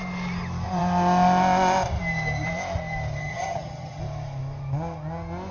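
Small rally car's engine revving hard as it passes, pitch climbing and falling with the gear changes, loudest about half a second in.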